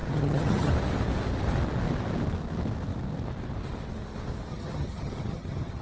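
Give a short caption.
Heavy wind rushing over the microphone of a motorcycle at road speed, with the first-generation Yamaha R3's 321 cc parallel-twin engine running steadily underneath.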